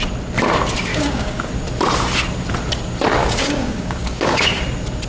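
Tennis rally on a hard court: the ball is struck back and forth, with sharp racquet hits and bounces about every second, and a few short sneaker squeaks.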